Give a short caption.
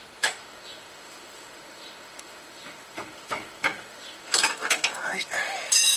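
Metal hand tools clicking and clinking at a rear brake caliper and hub.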